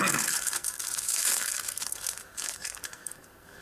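A Magic: The Gathering booster pack's foil wrapper crinkling as it is torn open by hand, fading out near the end. A brief throat clear at the start.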